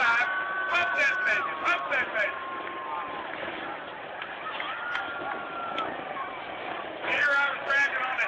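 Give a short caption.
Demolition derby cars' engines running and revving on a dirt track, mixed with crowd noise and voices.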